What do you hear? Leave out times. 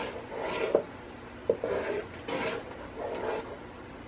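Wooden spoon stirring thin tomato purée in a coated metal pot, scraping the bottom and sides in about nine even strokes, with a couple of sharper clicks as the spoon knocks the pot.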